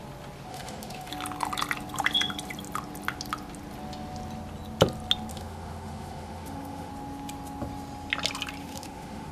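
Soup broth dripping and splashing off a wooden spoon as it is ladled from a pot into a ceramic bowl, in two short spells of drips. A single sharp knock of the wooden spoon comes about halfway through.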